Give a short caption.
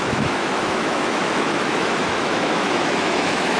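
Steady, even outdoor hiss with no distinct events, like wind.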